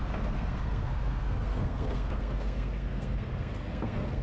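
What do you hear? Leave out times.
Steady low hum of four 300-horsepower outboard motors idling.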